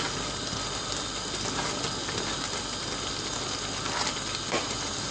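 Thick urad dal simmering in a steel pot as it cooks down to dry off its water: a faint steady sizzle with small crackles while a wooden spatula stirs it. One sharp knock about four and a half seconds in.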